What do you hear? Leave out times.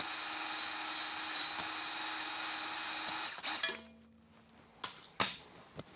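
Cordless drill spinning a cylinder hone at constant full speed with a steady whine, honing rust pitting out of a cylinder of a seized small-block Chevrolet engine.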